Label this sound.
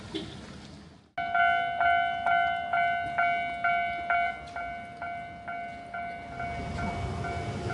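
crossing bell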